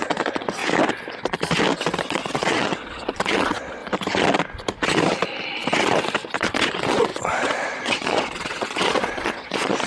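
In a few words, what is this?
snowshoes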